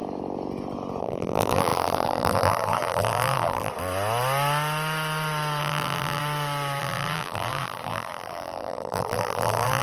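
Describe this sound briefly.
Stihl MS170 two-stroke chainsaw, fitted with an aftermarket HIPA carburetor, cutting through a dead fir log.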